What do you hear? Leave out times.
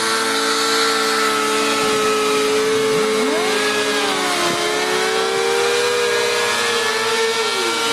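Sportbike engine held at a steady high rev during a burnout, the rear tyre spinning against the pavement. A few other engine notes swoop down in pitch and climb back up.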